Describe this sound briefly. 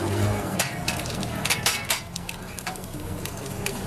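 Eggs frying on an oiled flat-top griddle inside a rectangular steel egg mould, a steady sizzle.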